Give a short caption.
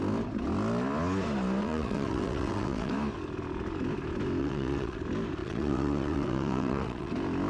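Dirt bike engine under way on a wooded trail, its pitch rising and falling over and over as the throttle is opened and closed.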